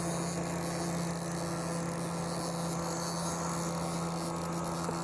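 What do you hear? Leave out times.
Steady electrical hum: one low, unchanging pitched tone with overtones.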